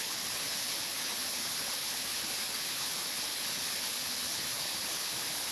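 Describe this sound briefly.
Garden fountain: several tall water jets splashing steadily into a pool, a constant even rush of falling water.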